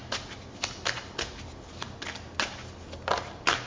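Tarot cards being shuffled and handled by hand: a dozen or so irregular light snaps and taps.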